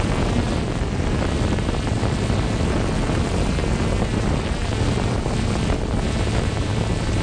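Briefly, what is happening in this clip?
A motor running steadily at an even pitch over a constant rushing noise.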